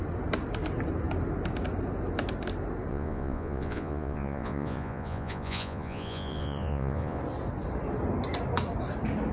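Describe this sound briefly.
Hands fitting a rubber lock-on grip and controls onto a bicycle handlebar.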